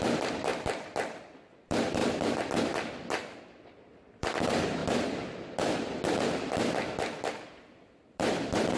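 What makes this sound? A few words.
firework cake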